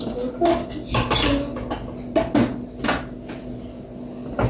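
A few light clinks and knocks of kitchen dishes and utensils being handled, about five in all, spaced roughly a second apart, the loudest about one and a half seconds in.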